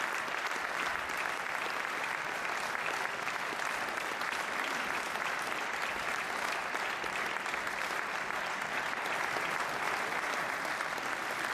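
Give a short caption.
A large audience applauding steadily in a concert hall, the clapping even and unbroken throughout.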